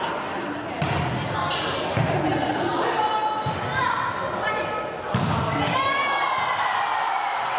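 Volleyball struck during a rally: four or five sharp hits on the ball that echo around the sports hall, the loudest about five seconds in. Players call out between the hits.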